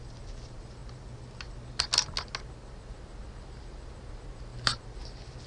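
A quick cluster of sharp clicks and taps about one and a half seconds in and a single click near the end, over a steady low hum.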